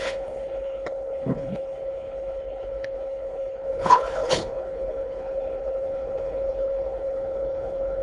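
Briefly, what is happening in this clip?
Steady high hum of the CNC machine's NEMA 17 stepper motors, energized and holding position.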